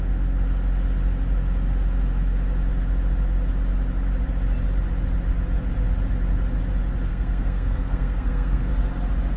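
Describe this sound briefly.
Volvo semi-truck's diesel engine heard from inside the cab, running steadily at low revs with an even hum.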